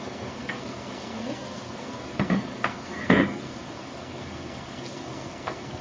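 Sliced marrow frying in a pan with a steady sizzling hiss. Several short knocks and clatters of kitchenware against the pan come between two and four seconds in, the loudest about three and a half seconds in.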